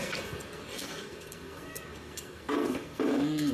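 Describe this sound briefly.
A man humming with his mouth closed, a long 'mmm' with a wavering pitch, as if enjoying his food.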